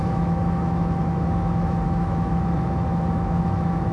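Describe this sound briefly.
Steady cabin noise of a Delta Airbus A320 in flight: a loud, even drone of engines and airflow with a steady whine above it, unchanging throughout.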